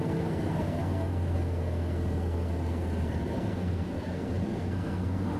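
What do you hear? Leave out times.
Cummins ISC inline-six diesel of a 2002 Blue Bird CS transit bus running, heard from inside the bus as a steady low drone.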